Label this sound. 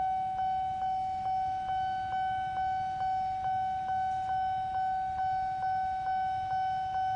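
crossing bell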